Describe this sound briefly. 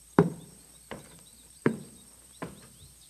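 Heavy elephant footsteps.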